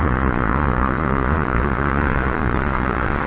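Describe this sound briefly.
Steady rumble of road traffic.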